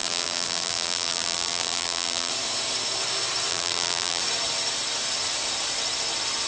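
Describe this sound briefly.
Multirotor camera drone's electric motors and propellers running in flight: a steady high whine over a hiss.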